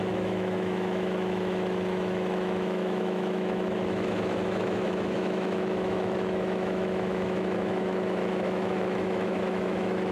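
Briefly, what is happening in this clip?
Camera drone's motors and propellers giving a steady, unchanging hum with several pitched tones, as when it hovers or cruises.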